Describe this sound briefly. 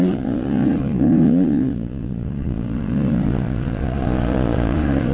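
Dirt bike engine revving up and down again and again.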